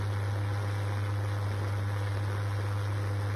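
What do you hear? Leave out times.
Triple valveless pulsejet engine of about 150 pounds thrust running flat out on liquid propane: a loud, steady, deep drone held at one unchanging pitch, with no let-up.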